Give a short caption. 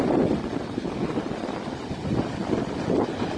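Wind buffeting the microphone in gusts.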